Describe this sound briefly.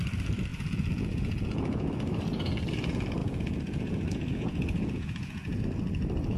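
Long-tail boat engine running steadily, driving its long-shaft propeller.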